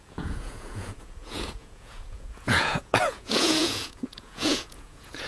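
A man coughing and clearing his throat close to the microphone, in several short bursts in the second half.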